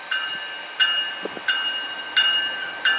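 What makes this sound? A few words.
train horn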